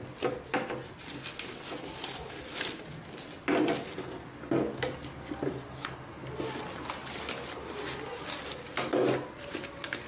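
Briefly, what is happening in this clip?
Crepe paper rustling and crinkling, with a plastic bottle being handled, as paper flowers and leaves are pressed onto the bottle's taped neck: irregular small rustles and soft knocks, a few of them sharper.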